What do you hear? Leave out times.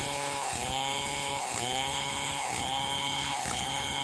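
Stihl two-stroke chainsaw cutting through hardwood plank in quick repeated cuts.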